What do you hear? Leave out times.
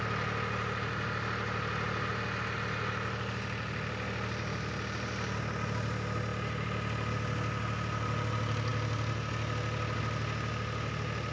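Powertrac Euro 45 tractor's diesel engine running steadily.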